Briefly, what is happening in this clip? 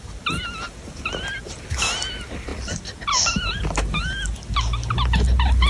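Five-day-old newborn puppies squeaking as they push in against their mother.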